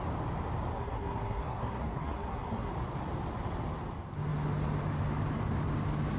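Steady road traffic noise. About two-thirds of the way in, a steady low engine hum joins it.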